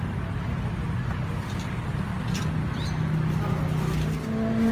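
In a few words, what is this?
road traffic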